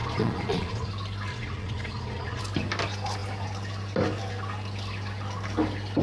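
Bearded dragons biting and chewing a lettuce leaf: a few short, crisp snaps spread out, the loudest about halfway through, over a steady low hum.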